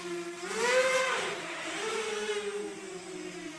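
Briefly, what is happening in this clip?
TILT PRO v2 tiltrotor quadcopter on a 4S battery flying low: the whine of its four brushless motors and propellers wavers in pitch as the throttle changes.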